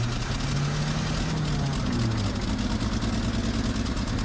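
1955 Chevrolet 6100 truck's inline-six engine running on fuel poured by hand from a bottle into the carburetor, its speed rising and falling, then holding steadier. It runs only on this hand-fed fuel because a fuel clog somewhere in the line is keeping the carburetor dry.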